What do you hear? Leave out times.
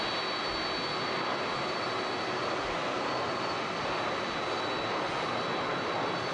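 Boeing 737-800 airliners' twin jet engines at takeoff power, a loud steady rush with a thin high whine on top.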